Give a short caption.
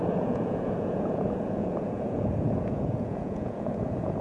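Passenger coaches of a locomotive-hauled train rolling past on the rails with a steady rumble of wheels on track.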